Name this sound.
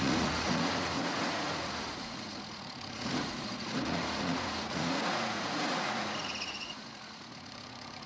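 car engine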